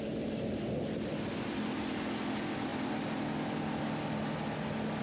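Boat motor running steadily while the boat is underway, with wind on the microphone and rushing water; the wind and water noise grows about a second in.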